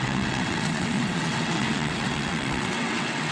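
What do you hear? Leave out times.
Freight train of covered sliding-wall wagons rolling past on the rails.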